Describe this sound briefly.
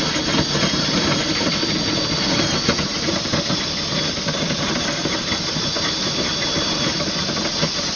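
Power drill driving a grain rescue auger, running steadily as shelled corn streams out of the auger spout onto the corn pile. One continuous, even, hissing noise with no breaks.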